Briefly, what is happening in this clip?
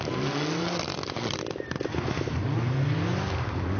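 Rally car engines revving hard, the pitch rising and dropping again and again as the cars accelerate and shift through the gears, with a few sharp cracks from the exhaust.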